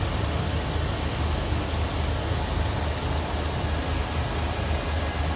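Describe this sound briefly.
Food sizzling in a hot frying pan: a steady hiss with faint scattered crackles, over a steady low hum.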